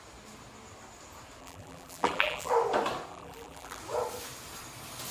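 A dog barking in short bursts. The loudest barks come about one and a half seconds in, with more near the end.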